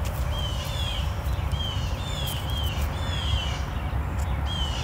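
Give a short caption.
Birds calling throughout, short high chirp notes repeated in quick clusters, over a steady low rumble.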